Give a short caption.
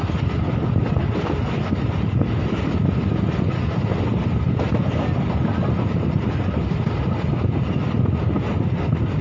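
Passenger train running at speed, heard from on board: a steady rumble and rattle of steel wheels on the rails, with an occasional clack.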